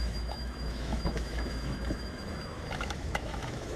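Car engine running at low revs, a steady low rumble that eases a little about halfway through, with a few light knocks and clicks.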